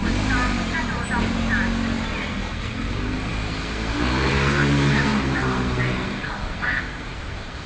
Zhongshan Park, Luodong Township - in the Park
in the Park, Hot weather, Traffic Sound
Luodong Township, Yilan County, Taiwan, 27 July 2014